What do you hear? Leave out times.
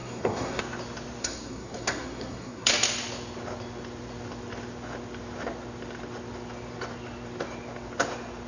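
Scattered metallic clicks and clinks of a 6 mm Allen wrench working the seat bolts loose and the bolts being taken out.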